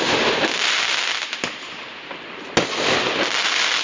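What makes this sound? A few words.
fireworks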